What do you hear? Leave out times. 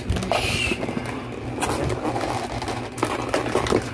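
Irregular crinkling and rustling of packaging, with scattered scrapes and taps, as the cardboard box of a ring light is opened and its contents handled.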